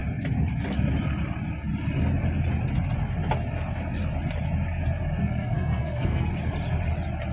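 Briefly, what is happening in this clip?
Mahindra Thar driving off-road over sandy ground, heard from inside the cab: a steady low engine and drivetrain rumble, with a few brief clicks and rattles along the way.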